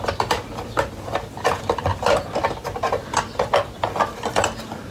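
Irregular light clicks and taps of plastic parts as an electric pencil sharpener's housing is handled and worked apart, with one louder click a little past the middle.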